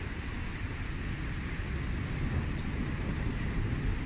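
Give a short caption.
Thunderstorm.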